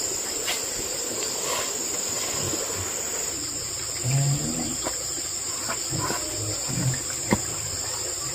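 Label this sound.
insects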